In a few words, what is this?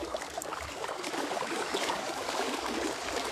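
river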